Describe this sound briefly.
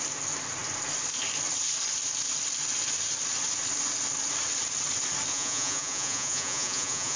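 Potato wedges frying in hot oil in a steel wok.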